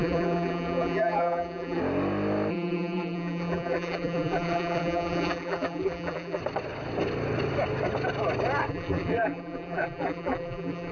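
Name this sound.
utility vehicle engine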